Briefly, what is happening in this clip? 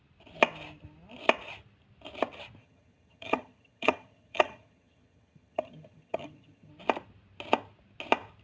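Kitchen knife slicing shallots and garlic on a wooden cutting board. About twenty separate knocks of the blade on the board come in short runs, with pauses between them.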